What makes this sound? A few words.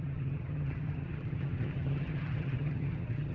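motorcycle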